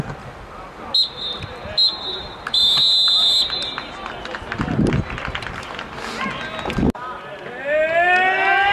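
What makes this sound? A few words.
team chant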